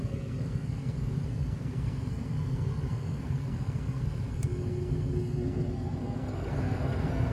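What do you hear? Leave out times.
A 2002 Goodman gas furnace running on a heat call: its draft inducer motor hums steadily and the lit gas burners rush. The pressure switch has closed now that its dirty passage has been cleaned out.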